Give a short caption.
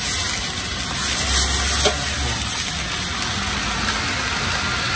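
Steady street noise with a low engine-like hum, under faint sizzling of skewers on a flat-top griddle.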